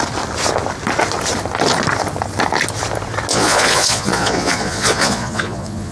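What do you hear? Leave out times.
Footsteps crunching and shifting on a stony gravel riverbank, in irregular bursts of sharp crunches, while a hooked fish is played and netted.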